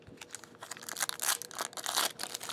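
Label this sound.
foil wrapper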